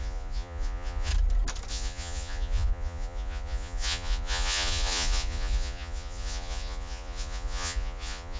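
Shiny foil wrapper of a Panini Chronicles basketball card pack crinkling as it is handled, in short irregular crackles with the loudest about five seconds in.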